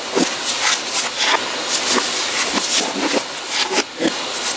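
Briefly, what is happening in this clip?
A dancer's shoes stepping, stomping and scuffing on the floor in irregular sharp knocks, over a steady background hiss.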